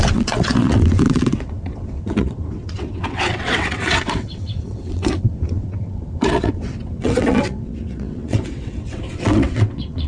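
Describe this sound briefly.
Scattered clicks, knocks and scrapes of hands handling plastic steering-column trim and parts on a Jeep Cherokee XJ.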